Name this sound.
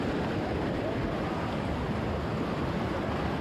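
stream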